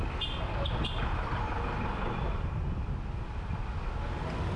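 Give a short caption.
Congested city street traffic: vehicle engines running close by.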